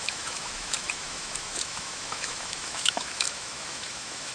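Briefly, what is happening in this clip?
Close-up eating by hand: chewing and mouth smacks, with irregular sharp clicks as fingers pick rice and chicken off a banana leaf, over a faint steady hiss.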